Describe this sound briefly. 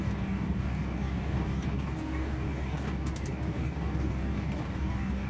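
Diesel truck engine pulling steadily up a muddy dirt slope, heard from inside the cab.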